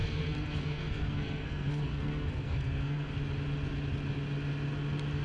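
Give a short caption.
Snowmobile engine running at a steady cruising pitch, heard from the rider's helmet, with a low rumble of wind on the microphone.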